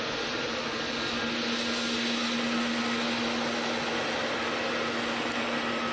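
Jet airliner engine noise heard across an airfield: a steady, even rush with a faint hum that comes in about a second in and fades near the end.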